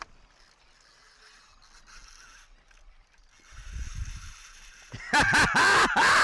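Spinning reel's drag clicking and hissing faintly as a hooked barracuda takes line, then loud excited shouting for the last second and a half as the fish jumps.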